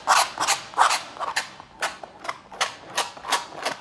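Metal palette knife scraping and spreading thick acrylic paint across a canvas, white being worked into blue wet on wet. The short strokes come about three to four a second and grow fainter in the second half.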